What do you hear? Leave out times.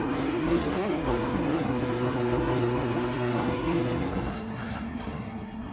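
Dennis Dart low-floor bus with Plaxton Pointer 2 body, heard from inside the saloon while under way: the engine and driveline run with a steady droning whine.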